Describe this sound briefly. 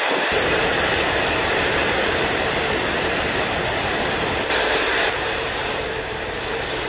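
Steady roar of engine and wind noise with a faint steady hum.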